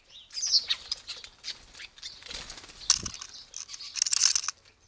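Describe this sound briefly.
European starlings flapping their wings as they hover at and land on a hanging plastic bird feeder, with scrabbling and knocks against the feeder.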